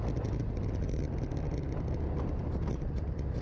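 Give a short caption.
Motorcycle engine running steadily while riding at low speed on a street.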